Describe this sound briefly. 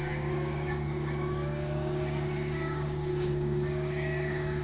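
Kubota U55-4 mini excavator's diesel engine running with the hydraulic MTL XC5 brush cutter head spinning: a steady low drone with a steady hum above it, a few gliding tones and faint knocks over the top.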